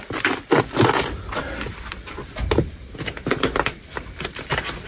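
Sneakers stepping and scuffing on a gritty, debris-strewn concrete floor: irregular crunches and scrapes.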